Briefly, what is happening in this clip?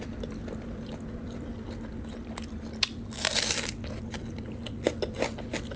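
Close-miked eating of puri (deep-fried bread) dipped in curry.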